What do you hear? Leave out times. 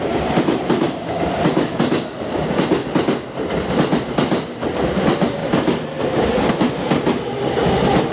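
E233-3000 series electric train arriving: its wheels clatter loudly and rapidly over the rail joints, the clacks spacing out as it slows.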